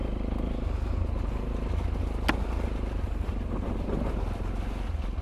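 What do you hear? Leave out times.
Sinnis Terrain 125's single-cylinder four-stroke engine running steadily as the motorcycle is ridden off road.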